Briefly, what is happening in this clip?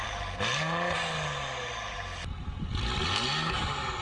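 Mercedes-AMG GLE Coupe with a decatted, valve-controlled aftermarket exhaust being revved hard again and again, each rev rising and falling quickly.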